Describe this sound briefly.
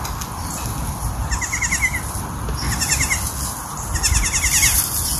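Goat kids bleating faintly, a few short wavering calls spread across the stretch, with occasional sharp clicks.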